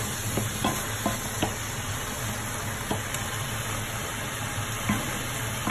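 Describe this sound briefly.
Wooden spoon stirring a thick, steaming rice and minced pork mixture in a pan on the stove, with a steady sizzle of the mixture coming to the boil and irregular knocks and scrapes of the spoon against the pan.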